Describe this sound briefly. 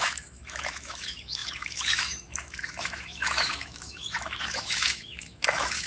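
Wet mud squelching and muddy water sloshing in repeated irregular bursts as hands and feet work through a shallow mud pool, with birds chirping.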